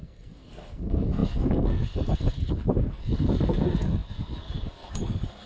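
Wind buffeting the camera microphone in gusts, a low, uneven rumble that picks up about half a second in and dies down near the end.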